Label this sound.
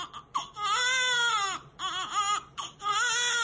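baby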